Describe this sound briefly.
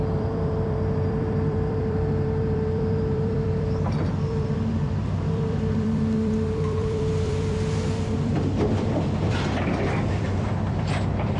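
An amphibious excavator's diesel engine running steadily under load, with a steady whine over the drone.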